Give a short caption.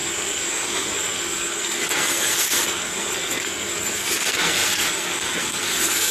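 Inclined cleated belt conveyor running with a steady hum and a thin high whine. About four short bursts of plastic rustling and knocking come as plastic-wrapped packs are handled and set onto its roller infeed.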